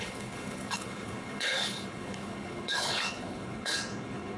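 Metal wok ladle clinking against a ceramic plate and the wok as egg fried rice is scooped out: four or five sharp clinks about a second apart, some ringing briefly.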